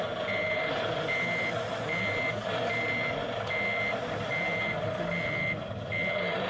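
Reversing alarm of a scale RC truck's sound module: nine short, evenly spaced beeps, a little more than one a second, over a steady hum, stopping near the end.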